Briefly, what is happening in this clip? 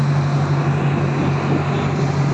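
A boat's engine running steadily, a constant low drone, with a haze of wind and sea noise over it.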